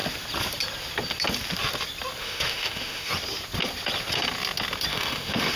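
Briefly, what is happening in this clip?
Scattered footsteps, rustling and light knocks as a rider walks up to a parked ATV and climbs onto it.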